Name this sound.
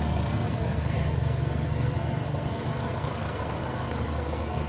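train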